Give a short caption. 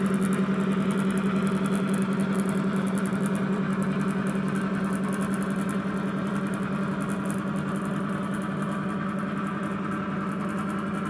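Sound-chip recording of the DP1 Deltic's Napier Deltic diesel engines, played through the small speaker in a Bachmann OO gauge DP1 model locomotive as it runs slowly away. The engine drone is steady and pitched.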